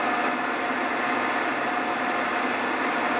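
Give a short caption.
Milling machine running steadily under load, feeding a cutter slowly across a cylinder casting.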